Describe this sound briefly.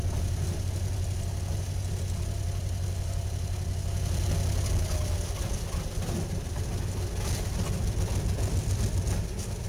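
Railroad motorcar (track speeder) engine running as the car rolls slowly along the rails, its low pulsing note growing louder at times as the throttle opens. There are a couple of sharp clicks along the way.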